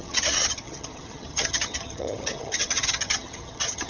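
Water sprayed in several short hissing bursts over a seed tray to dampen down the compost and settle its top dressing of vermiculite.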